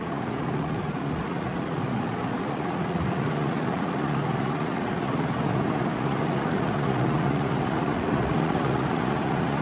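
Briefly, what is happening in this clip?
Steady background drone with a low hum, with no distinct events.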